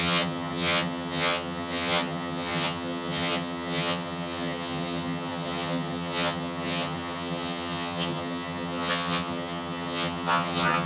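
Hairbrush swishing through long hair in quick repeated strokes, a little under two a second, faint.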